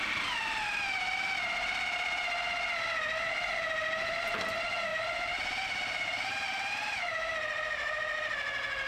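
Cuisinart Complete Chef food processor's motor running with a cutting disc fitted, a steady high whine whose pitch dips twice.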